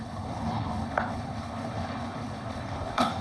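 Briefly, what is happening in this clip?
A spoon knocking against a plastic tub while stirring and lifting slime.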